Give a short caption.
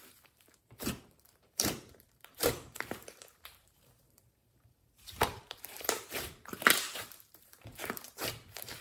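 Hands squeezing and kneading glossy slime mixed with clay, making irregular runs of sticky clicks and crackling pops with brief pauses between handfuls.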